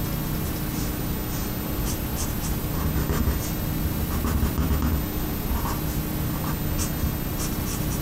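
Felt-tip pen nib scratching across paper in many short, separate strokes at irregular intervals as lines are inked into a drawing.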